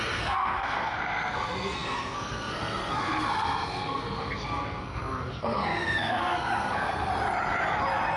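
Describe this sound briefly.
Formula E electric race cars passing at speed: a high-pitched electric drivetrain whine that slides down and up in pitch as each car goes by, with several cars overlapping.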